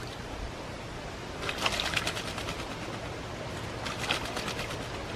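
An American crow bathing in a shallow bowl of water, fluttering its wings to splash. A short splash comes right at the start, then two rapid flurries of splashing, the loudest about one and a half seconds in and a shorter one about four seconds in.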